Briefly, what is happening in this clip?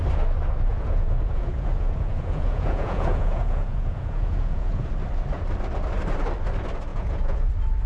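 Vehicle cabin noise while driving in heavy rain: a steady low road and engine rumble under the hiss of rain and wet tyres, which swells now and then.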